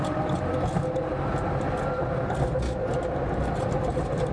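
Tram running along its track, heard from inside the car: a steady motor whine over the rumble of the wheels on the rails, with frequent light clicks.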